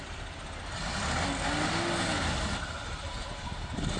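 Loaded Mercedes-Benz dump truck's diesel engine revving, its pitch rising and falling once about one and a half seconds in, as the truck tries to pull out while bogged down in sand with its rear wheels sunk.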